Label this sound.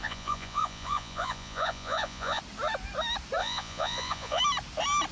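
puppy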